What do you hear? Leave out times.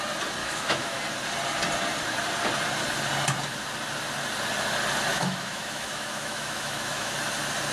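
Tractor engine running steadily behind a hitched vacuum slurry tanker, with a few sharp knocks.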